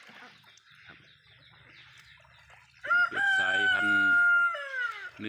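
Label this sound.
rooster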